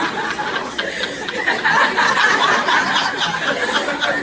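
People laughing, swelling about one and a half seconds in and dying down near the end.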